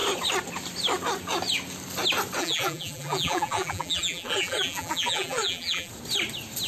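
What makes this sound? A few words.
chicken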